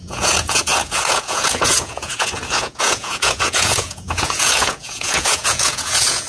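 Scissors cutting through a sheet of white paper: a quick run of short snips with paper rustling.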